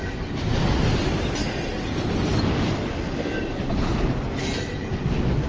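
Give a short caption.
Freight train of double-stack container cars and tank cars rolling past close by. It makes a steady rumble with wheels clacking over the rail joints, and brief high squeals now and then.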